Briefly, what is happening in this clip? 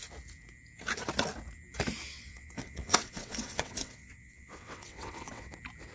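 Bare hands digging into dry, clumpy mud.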